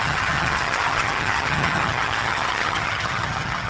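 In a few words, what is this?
crowd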